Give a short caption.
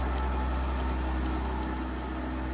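The six-cylinder diesel engine of a 2003 Case IH MX210 tractor runs at a steady note as the tractor drives past and away.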